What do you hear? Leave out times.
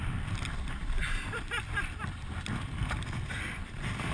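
Skis running through deep powder snow, with low wind rumble on the microphone and several short scrapes and knocks as snow-covered fir branches brush past.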